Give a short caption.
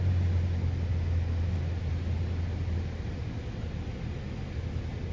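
Piper Warrior's four-cylinder Lycoming engine and propeller droning steadily on landing approach, heard inside the cabin with rushing airflow noise.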